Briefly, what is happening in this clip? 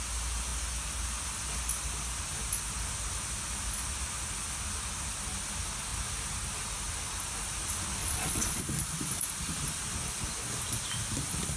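Garden sprinkler spraying with a steady hiss, while a greyhound cross gallops over the wet lawn, its paws thudding irregularly.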